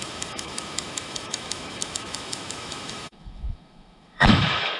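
A single rifle shot from a Whitney Kennedy lever-action rifle in .38-40: one sharp, loud crack about four seconds in that rings out briefly. Faint, quick ticking comes before it.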